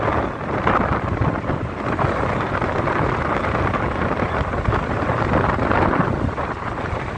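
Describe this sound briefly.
Wind rushing over the phone's microphone, mixed with road and traffic noise from a vehicle moving at speed.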